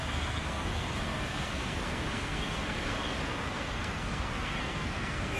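Steady city street traffic noise with a low rumble. A short pitched tone sounds briefly a little before the end.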